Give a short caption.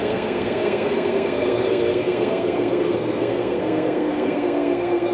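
JR West 115 series electric train pulling out of the platform, its cars rolling past with a steady rumble of wheels on rail and a motor whine that slides a little lower as they go by. Brief high wheel squeals come and go.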